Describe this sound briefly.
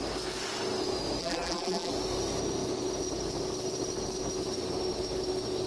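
Flux-cored arc welding with a steady hiss, heard over a constant machine drone and a steady high whine.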